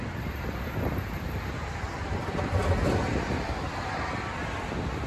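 Wind buffeting the microphone, with cars driving past.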